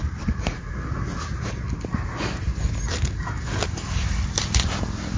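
Sheep grazing close by, cropping grass in a string of short tearing bites, over a low rumble of wind on the microphone.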